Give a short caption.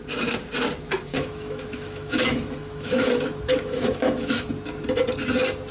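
Scattered light clicks and knocks from a rotary polarity-reversing switch on a control box being turned back and forth. Each reversal sends a pulse that steps an electric railway slave clock's two-coil movement on by a minute.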